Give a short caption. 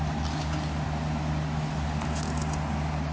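Steady low hum.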